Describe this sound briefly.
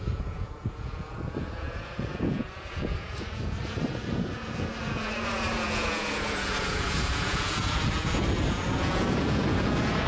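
Turbine-powered radio-controlled model jet flying overhead: a continuous jet rush and whine whose pitch swings slowly up and down as it circles.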